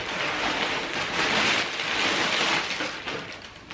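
Thin plastic packaging bag rustling and crinkling as it is handled and pulled open. The crackly rustle is continuous and fades away shortly before the end.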